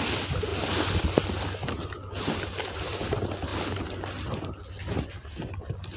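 Rustling and sloshing as someone moves through wet reeds at the water's edge, over a steady low rumble of wind on the microphone.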